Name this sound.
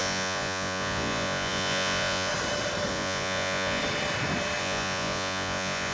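jet engine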